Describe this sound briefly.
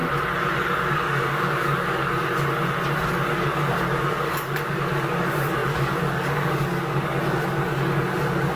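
Electric kettle heating water toward the boil: a steady rushing noise over a low hum.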